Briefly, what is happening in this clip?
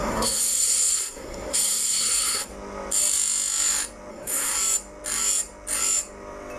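Bench grinder running while a steel skew chisel is pressed against its coarse grinding wheel in a series of passes, each a hiss of steel on stone.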